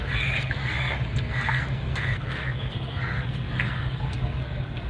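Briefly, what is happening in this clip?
Crows cawing again and again: about a dozen short caws, some in quick pairs, over a steady low hum.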